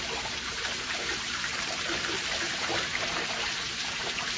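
Steady hiss of a water spray hitting a painted metal BMW M3 valve cover and splashing through a wire rack, warming the thermochromic paint so it changes colour.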